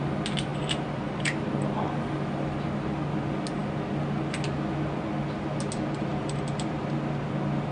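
Light, irregular clicks and taps of small metal and plastic compressor parts being handled and fitted together by hand during reassembly of a 12-volt air compressor. A steady low hum runs underneath.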